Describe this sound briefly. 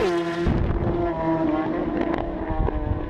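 Motorcycle engine revving.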